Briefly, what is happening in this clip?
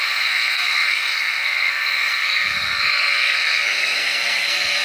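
Electric angle grinder sanding a wooden boat frame: a steady motor whine over the hiss of the disc on the wood.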